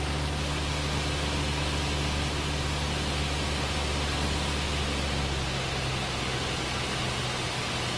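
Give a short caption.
Cessna 172's engine and propeller droning steadily, heard from inside the cabin.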